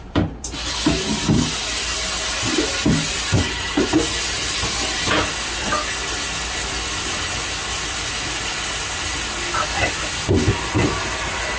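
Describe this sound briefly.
A covered pot boiling on an electric stove.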